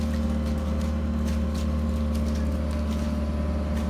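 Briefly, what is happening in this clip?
John Deere 120 excavator's diesel engine running under load as its bucket is worked.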